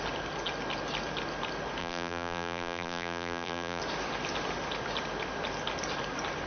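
A cat lapping water from a bowl: small, irregular wet clicks and light splashes over a steady hiss.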